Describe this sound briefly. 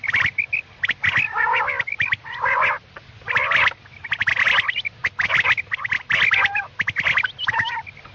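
Quail calling.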